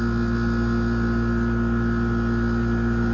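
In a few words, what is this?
ice cream machine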